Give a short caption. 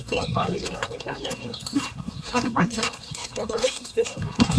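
A racehorse's hooves clopping at a walk, with indistinct voices nearby.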